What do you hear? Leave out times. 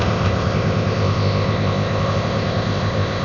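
Caterpillar tracked hydraulic excavator working.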